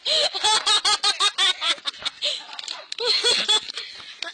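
Loud, hearty laughter in rapid bursts, close to the microphone, that cuts off suddenly near the end.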